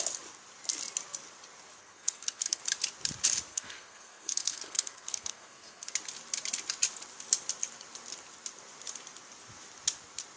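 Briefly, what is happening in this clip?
Close-up eating sounds.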